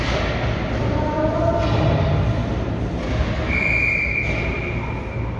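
A referee's whistle, one short steady blast about three and a half seconds in, over steady background noise, with a thud near the start.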